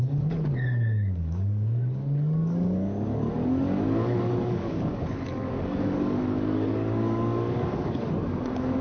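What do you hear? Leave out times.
Turbocharged VW Golf VR6 six-cylinder engine at full throttle, heard from inside the cabin, on a hard acceleration run. The engine note climbs and drops back at each of several gear changes while the car pulls to about 200 km/h.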